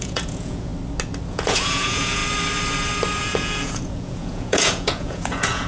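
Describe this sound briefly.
Electric precision screwdriver whining as it backs out the two screws holding the charging module. It makes two short runs.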